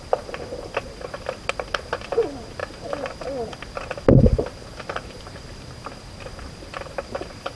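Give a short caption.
Underwater ambience picked up by a camera in its housing: a steady crackle of many small clicks, with a faint steady high tone.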